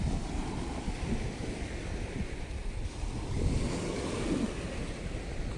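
Sea surf breaking and washing up on the shore, with wind buffeting the microphone as a gusty low rumble.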